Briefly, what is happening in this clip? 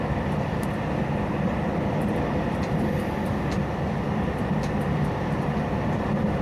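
Inside the passenger car of a JR Hokkaido 789 series limited express electric train running between stations: a steady rumble of wheels on rail, with scattered faint ticks.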